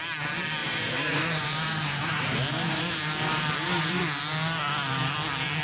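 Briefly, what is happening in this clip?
Motocross bikes racing on a dirt track, their engines revving hard with the pitch rising and falling as riders work the throttle through the corners and jumps.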